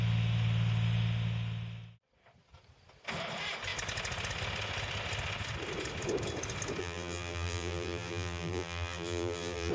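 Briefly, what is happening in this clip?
Ursus C-360 3P tractor's three-cylinder diesel engine running steadily under load while mowing, with a deep, even drone.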